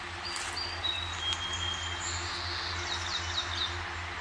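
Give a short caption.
Songbirds singing in the background.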